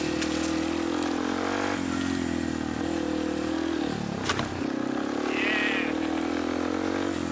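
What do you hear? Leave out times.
Dirt bike engine running while riding.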